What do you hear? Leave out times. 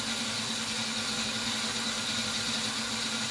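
Small personal blender motor running steadily with an even hum, blending boiled butternut squash and water into a thick purée.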